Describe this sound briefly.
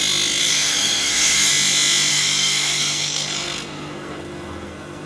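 Bench grinder running with a steady motor hum while a part is pressed against the wheel, giving several spells of loud grinding hiss.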